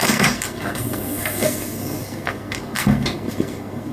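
Hands moving roast vegetables about on a hot foil-lined baking tray: scattered light knocks and foil rustles, a cluster near the start and the sharpest knock about three seconds in, with a soft hiss between them.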